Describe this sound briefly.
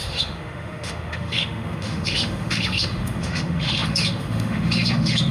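Pet budgerigars chattering.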